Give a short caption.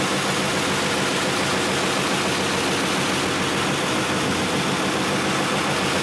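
Weber MK 1/1-1350 flow-through slag grinder running: a loud, steady machine hum and hiss from its abrasive grinding belt and drive.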